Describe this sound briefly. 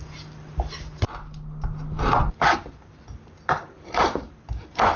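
A spatula stirring and scraping whole-wheat bread dough in a glass mixing bowl: irregular taps and scrapes against the glass.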